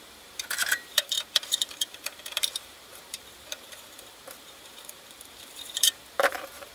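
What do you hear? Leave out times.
Small metallic clicks, clinks and rattles as screws are driven into a circuit board inside a Heathkit SB200 amplifier's sheet-metal chassis, with the chassis being handled and tilted. Irregular, in short clusters of taps.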